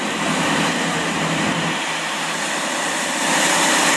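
Class 165 Turbo diesel multiple unit pulling out and passing close by: a steady rush of underfloor diesel engines and wheels that grows louder about three and a half seconds in as the cars draw alongside.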